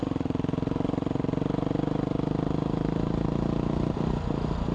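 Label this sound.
dirt bike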